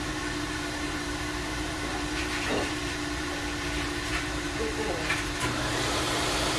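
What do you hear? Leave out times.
Pet grooming stand dryer running steadily, a motor hum with a rush of air, kept going gently to get a timid dog used to the sound.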